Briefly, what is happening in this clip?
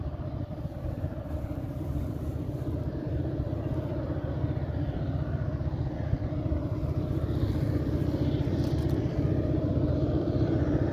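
ADIF class 310 diesel locomotive hauling six loaded ballast hopper wagons, approaching with a steady engine drone that grows gradually louder as it nears.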